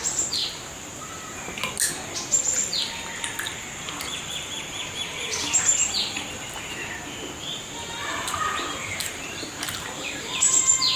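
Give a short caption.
Small birds chirping.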